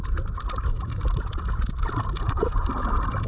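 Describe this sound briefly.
Underwater water noise picked up by a submerged action camera: a steady gurgling, sloshing wash of water with low rumble and scattered small ticks.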